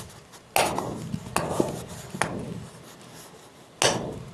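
Silicone pop-it fidget toy being pressed bubble by bubble: four sharp pops, roughly a second apart, with a longer pause before the last.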